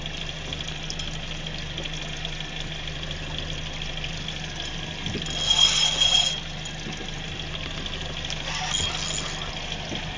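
Water sloshing and splashing at the stern of a small boat as a hooked mahi-mahi fights at the surface, over a steady low hum. A brief high-pitched whirr comes about five and a half seconds in, and a fainter one about eight and a half seconds in.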